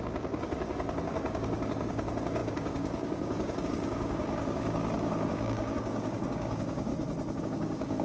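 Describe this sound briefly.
Helicopters flying overhead, their rotors beating rapidly and evenly.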